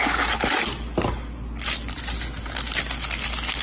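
Foil-wrapped 2021-22 Upper Deck MVP Hockey card packs crinkling as a stack of them is handled, a run of crisp crackles and small clicks.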